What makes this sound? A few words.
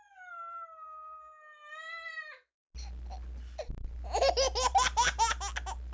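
cat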